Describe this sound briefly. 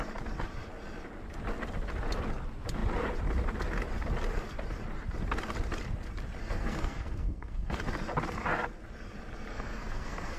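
Mountain bike riding down a dirt trail: steady rolling and rushing noise with a constant clatter of knocks and rattles as the bike goes over bumps, easing briefly a few times.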